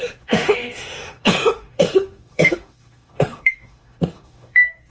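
A woman coughing in a fit after a hit of smoke: about eight coughs, roughly one every half second to second, with two short high squeaks between the last few.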